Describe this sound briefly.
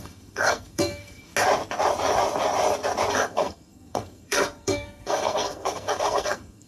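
A metal spatula scraping and knocking against a steel kadhai as eggs are stirred and scrambled into bhurji, with the eggs sizzling in the pan.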